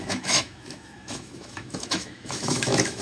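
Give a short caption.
Irregular metallic clicks, rattles and knocks as a DeWalt DW5200 chainsaw's loose saw chain and guide bar are handled and the chain is fitted around the drive sprocket and onto the bar.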